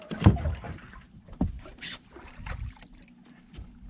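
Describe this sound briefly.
Irregular knocks, clunks and clicks of people moving and handling gear on the deck of a fishing boat.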